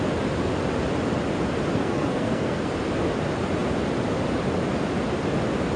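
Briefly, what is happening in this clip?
Steady rushing wind, buffeting the microphone and moving through the surrounding brush.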